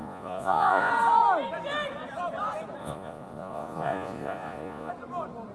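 Men's voices shouting and calling out during a football match, loudest about half a second in, with a single sharp knock about two and a half seconds in.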